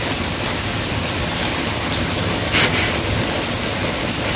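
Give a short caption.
Steady rain falling, an even hiss.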